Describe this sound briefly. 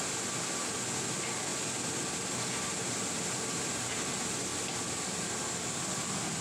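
Steady rushing of the electric cooling blower under a cast-on-strap mould table, air blowing to cool the freshly cast lead straps, with a few faint metal knocks.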